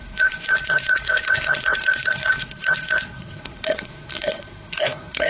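Key beeps of an Ailunce HD1 DMR handheld radio as its buttons are pressed to scroll through the menu. A quick run of about a dozen short high beeps, about five a second, is followed by two more, then four lower beeps spaced about half a second apart, each with the click of the key.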